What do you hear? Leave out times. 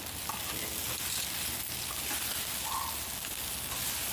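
Pork pieces sizzling over hot charcoal on a kettle grill: a steady hiss with fine crackling.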